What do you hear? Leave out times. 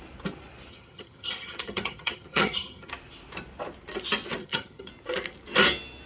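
Fingers picking at and peeling protective tape off a clear plastic panel on a stainless-steel espresso machine top: light scratching with scattered small clicks and taps.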